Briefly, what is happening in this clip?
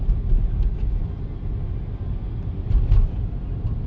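Car driving: a steady low rumble of road and engine noise that swells and eases, with a few faint clicks and ticks.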